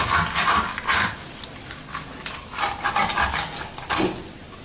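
Serrated knife sawing through the bones along a raw chicken's backbone, in rasping back-and-forth strokes: a run of quick strokes at first, a few more about three seconds in, and one loud stroke about four seconds in.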